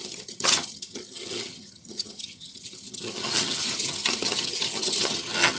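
Dry soap shavings crushed and crumbled between the fingers: a few scattered crisp crackles for the first three seconds, then a denser, continuous crackling.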